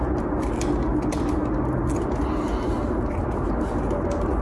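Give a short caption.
Small screwdriver turning the terminal screw on the back of a 50-amp range receptacle, tightening down the neutral wire: a run of small, irregular clicks and scrapes of the tip in the screw head.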